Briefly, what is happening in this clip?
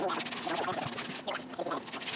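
Gloved hands working a damp sand, perlite and cement refractory mix in a plastic mixing tub: irregular gritty scraping and wet squishing, with louder stretches of stirring.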